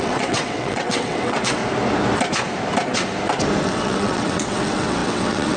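JH21-25 mechanical punch press running, its motor and flywheel humming steadily while the ram strokes. Sharp metallic clunks come often in pairs, every half second to a second at first, then spaced out with one loud clunk near the end.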